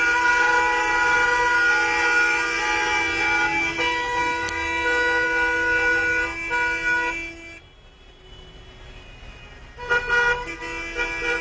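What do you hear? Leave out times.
Many car horns honking together in protest, several pitches overlapping.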